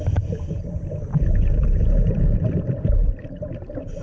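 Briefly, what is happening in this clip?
Underwater sound picked up by a submerged camera: a muffled low rumble and water noise.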